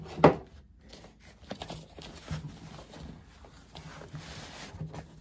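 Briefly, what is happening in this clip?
Handling noise from a nylon gear pouch: fabric rustling and scraping as hands open a pocket.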